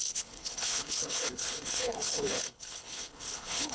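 Hand pruning saw cutting back and forth through a birch branch under tension, in quick, evenly repeated rasping strokes.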